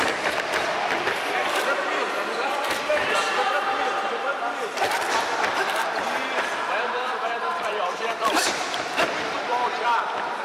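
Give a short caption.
Boxing gloves landing punches in a few sharp smacks.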